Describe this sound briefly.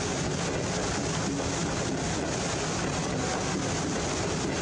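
Passenger train coaches rolling through floodwater covering the track, the wheels and bogies churning up spray in a steady, continuous rushing wash of water and running gear.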